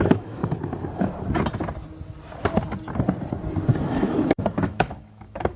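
Skateboard rolling back and forth on a mini ramp: wheels rumbling on the ramp surface, with many sharp clacks as the board turns and hits.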